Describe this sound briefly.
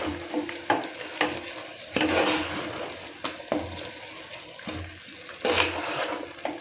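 A spoon stirring and scraping chicken masala through an aluminium pressure cooker pot, knocking against the metal now and then, with the masala sizzling on the heat underneath.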